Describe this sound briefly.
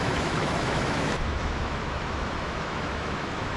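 Shallow mountain stream running over stones, a steady rushing.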